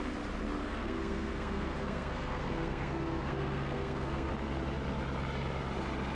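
Helicopter flying past, its rotor and engine making a steady drone.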